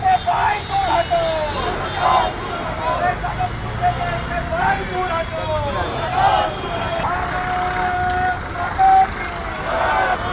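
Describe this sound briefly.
Protest crowd shouting slogans in raised, high-pitched voices, phrase after phrase.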